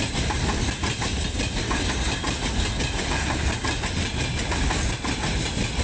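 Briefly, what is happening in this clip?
Freight train of open-top gondola wagons rolling past at close range: a steady rumble of steel wheels on rail with a rapid run of clicks and knocks as the wheelsets cross rail joints.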